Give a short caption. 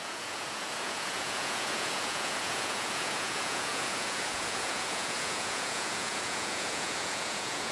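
Waterfall and its stream rushing, a steady wash of water noise.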